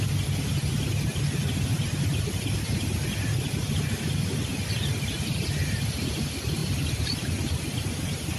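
Steady low outdoor rumble beside a river, with a few faint bird chirps about four and a half to six and a half seconds in.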